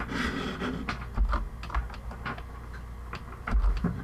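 Computer keyboard being typed on, a run of irregular key clicks, with two low thumps, one about one and a half seconds in and one near the end.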